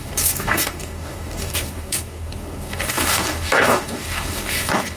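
Sheets of cardstock and patterned paper being handled on a cutting mat: scattered rustles and light taps, the loudest just before four seconds in, over a faint steady low hum.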